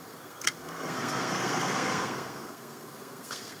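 A single click from the climate-control panel, then air rushing from the car's heater blower, swelling for about two seconds and dying away.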